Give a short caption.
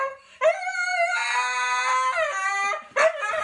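Husky howling in a series of long calls that bend up and down in pitch, with short breaks between them.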